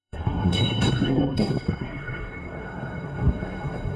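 Tram's bell struck three times in quick succession, its ringing fading out over a couple of seconds, over the low rumble of the tram running along its rails.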